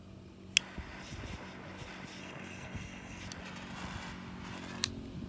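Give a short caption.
A lighter clicks.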